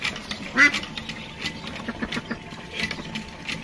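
Newly hatched ducklings peeping in short, rapid high-pitched notes, with one louder short duck call about a second in.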